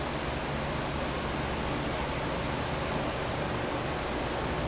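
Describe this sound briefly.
Commercial air movers and dehumidifiers running together to dry a water-damaged office.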